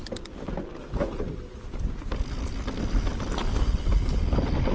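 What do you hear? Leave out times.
Wind rumbling on the microphone, rising and falling in gusts.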